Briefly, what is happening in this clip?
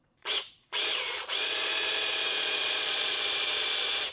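Cordless drill boring a screw hole through a thin bent metal strip clamped in a bench vise.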